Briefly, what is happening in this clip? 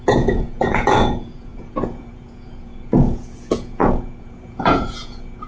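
Kitchenware clattering.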